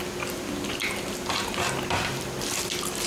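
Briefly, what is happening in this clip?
Close-miked eating sounds: wet chewing and lip smacks, with fingers squishing rice and fish curry together on a steel plate. The sounds come as many short, irregular clicks over a faint steady hum.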